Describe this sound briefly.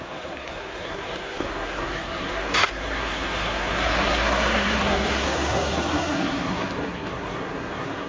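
A passenger car driving past over the level crossing.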